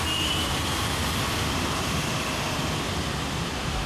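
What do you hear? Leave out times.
Slow traffic in a flooded underpass: vehicle engines running and tyres going through water on the road, among them an Ashok Leyland CNG city bus moving past.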